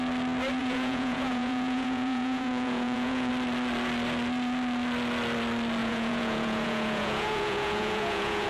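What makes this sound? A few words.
car engine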